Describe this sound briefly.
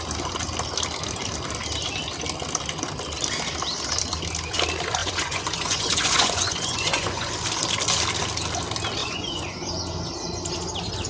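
Water splashing and trickling into a plastic basin as hands scoop water from an outdoor tap onto a face.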